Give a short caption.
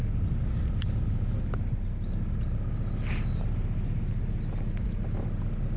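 Steady low rumble of a fishing boat's engine running while the boat drifts.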